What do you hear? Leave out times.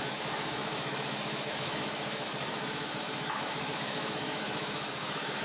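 John Deere JX75 walk-behind mower's small engine running steadily at an even speed, still warming up after a choked cold start.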